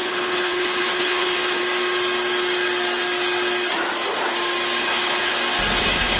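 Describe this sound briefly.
Table-mounted router starting up.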